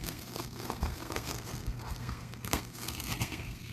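Clear plastic shrink wrap on a Blu-ray case crinkling and tearing as it is peeled off by hand, with irregular crackles and one sharper snap a little over halfway through.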